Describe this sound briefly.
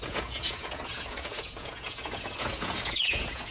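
Budgerigars chirping.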